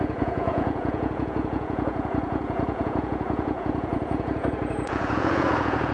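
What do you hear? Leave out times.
Hyosung motorcycle engine idling with a rapid, even beat.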